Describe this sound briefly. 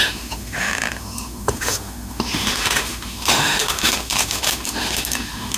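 A person eating a Subway sandwich close to the microphone: chewing and small wet mouth clicks.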